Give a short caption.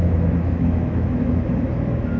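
JR Kyushu 813 series electric multiple unit running along the line: a steady rumble of wheels on rail with motor hum, heard from inside the train.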